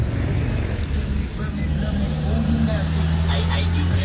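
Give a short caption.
Sports car engines revving and accelerating in street traffic: deep engine notes that rise and fall in pitch several times.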